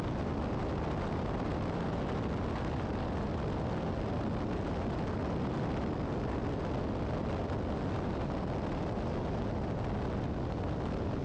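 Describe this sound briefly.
Steady highway driving noise: tyres on the road and wind buffeting the microphone at speed, with a tractor-trailer rig running alongside. The rumble stays even throughout.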